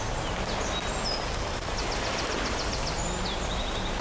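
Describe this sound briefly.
Woodland ambience in light rain: a steady hiss.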